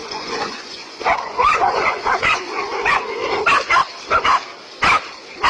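A pack of dogs barking at a cobra they are attacking. At first there is rougher, quieter yipping and growling, then from about a second in come sharp, overlapping barks about twice a second.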